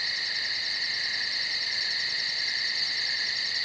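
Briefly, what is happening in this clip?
Night woodland ambience: a steady, high-pitched chorus of night insects with a fast, very high pulsing.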